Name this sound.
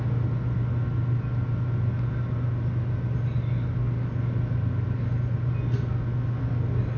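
soldering iron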